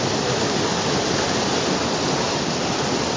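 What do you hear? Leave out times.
Rushing water of the Rivelin River, a steady even noise.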